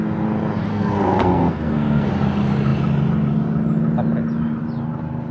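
Road traffic: car and motorcycle engines running and passing, a steady engine drone with a brief higher-pitched tone about a second in.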